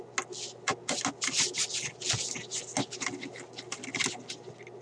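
Irregular small metal clicks, taps and scrapes as a screwdriver and loose parts are worked on the steel chassis of a Philco car radio, with a few sharper clicks about a second in and again around three seconds in. A faint steady hum runs underneath.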